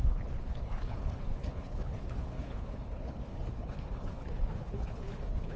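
Riverside ambience: a steady low rumble with a faint wash of moving water.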